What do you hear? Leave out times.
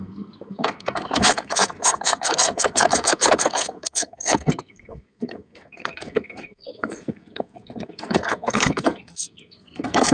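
Hand ratchet clicking in quick runs, in about four bursts with pauses between, as 10 mm bolts are backed out of a grab handle's mounts.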